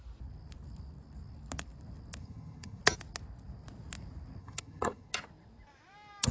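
Wood campfire crackling in a steel fire ring, with scattered sharp pops. Near the end comes a short wavering whine and one loud sharp click.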